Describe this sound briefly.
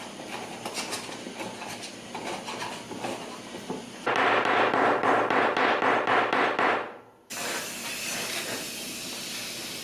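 Core sand being packed by hand into a wooden core box with soft gritty crunches.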